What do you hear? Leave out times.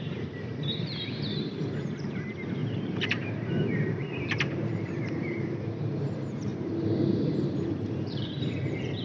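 Airbus A320 airliner passing overhead on descent.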